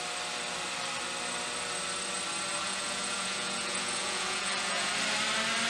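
Small quadcopter's electric motors and propellers whirring steadily, a multi-toned buzz that rises a little in pitch and loudness near the end as the quad undocks from the airship and drops away.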